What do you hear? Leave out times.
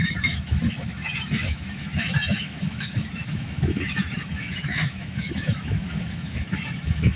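Passenger train moving through the station: a steady low rumble of the coaches with frequent irregular metallic clinks and clanks.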